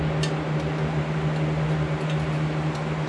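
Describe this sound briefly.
Light, scattered clicks and taps of hands working on a chainsaw that is not running, over a steady low hum.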